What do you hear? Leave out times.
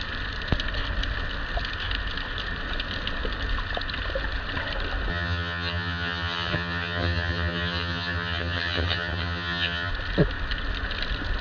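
Underwater ambience picked up by a submerged camera.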